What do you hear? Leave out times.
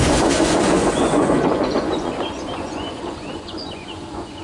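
A steam train passing.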